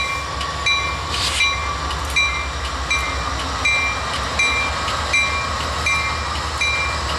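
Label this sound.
diesel locomotive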